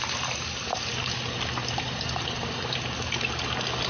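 Freshly cut raw potato fries sizzling and bubbling in hot oil, with many small crackles as the water in the potatoes boils off. One sharp click about a second in.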